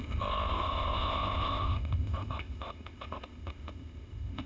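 Off-road 4x4's engine running with a deep, steady low rumble while the vehicle climbs a steep track. From about two seconds in, short knocks and rattles come from the body and suspension.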